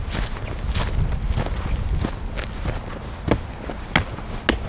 Walking in the garden and paths of the Hansen hospital exterior. Uploaded by Josef Sprinzak
Jerusalem, Israel, 21 January 2014